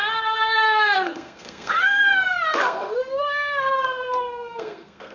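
A young macaque's long whining coo calls, three in a row: the first two rise and fall in pitch, and the third slowly falls away.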